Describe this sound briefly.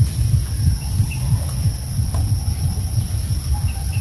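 Chickens clucking faintly over a steady high-pitched insect drone and a low wind rumble, with a few light clicks of bamboo strips being woven.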